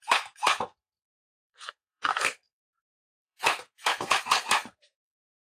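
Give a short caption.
Zius BK1S gel blaster firing shot after shot, its reciprocating bolt cycling with each shot.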